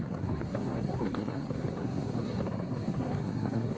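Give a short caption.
Wind rushing over the microphone of a model plane in flight.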